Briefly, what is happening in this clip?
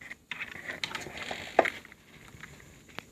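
Handling noise from a stiff leather long wallet: irregular rustling and scraping of leather and a paper card insert, with scattered clicks.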